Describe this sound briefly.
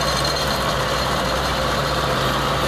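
Zetor 7245 tractor's four-cylinder diesel running steadily under load with its PTO-driven flail mulcher spinning.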